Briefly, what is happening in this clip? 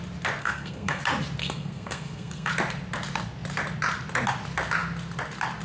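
Table tennis rally.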